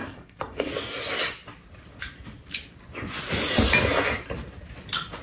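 Eating sounds: chopsticks and a metal spoon clicking against bowls and a pan several times, with a louder slurp from a spoonful of soup a little past halfway.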